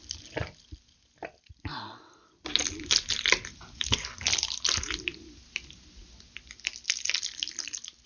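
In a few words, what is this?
eating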